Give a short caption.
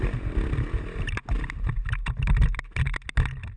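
Yamaha YZ450F dirt bike's four-stroke single-cylinder engine revving under load up a steep rocky climb, rising and falling in surges with the throttle.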